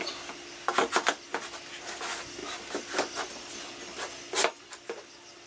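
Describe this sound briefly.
Wooden crown molding being set into crown-installation jigs and pushed along the wall and ceiling by hand: irregular knocks, taps and rubbing of the molding against the jigs and wall.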